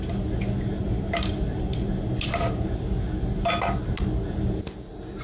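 A utensil clicking and scraping against a metal bowl as chunks of goat meat in palm-oil sauce are stirred: a handful of short sharp clicks spread through the middle seconds, over a steady low hum.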